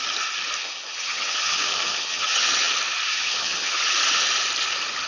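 Small river waves lapping against the shore: a steady wash of water that swells and eases.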